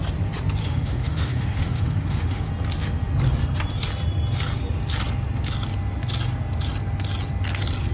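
A hand scraping and scooping dry soil and small stones, pushing a small plastic toy dump truck through the dirt: an irregular string of scratchy, crunchy crackles over a low steady rumble.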